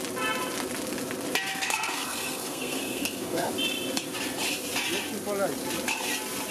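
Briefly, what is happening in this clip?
Steel ladle scraping and turning rice around a large wok while it fries with a steady sizzle.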